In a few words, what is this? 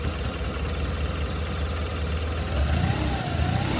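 motorcycle engine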